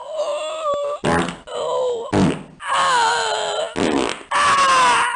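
A string of loud fart noises, four or five drawn-out buzzes of about a second each, wavering in pitch, with short rough bursts between them.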